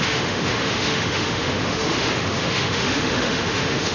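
Bible pages being turned by a seated congregation: a continuous papery rustle of many thin pages, with small irregular flicks throughout.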